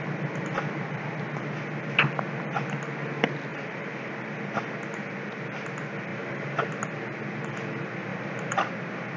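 Computer mouse clicks, about six scattered a second or two apart, over a steady low hum.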